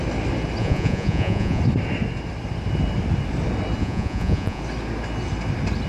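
New York City Subway 6 train running on elevated steel track, its wheels rumbling and clattering steadily on the rails. A faint high-pitched tone runs above the rumble.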